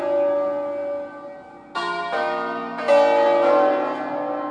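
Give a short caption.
Hand-rung bronze church bells from a five-bell ring in B-flat, cast by Felice Bizzozero in 1859, swung on large wheels in a full peal. Strike after strike overlaps into a ringing wash.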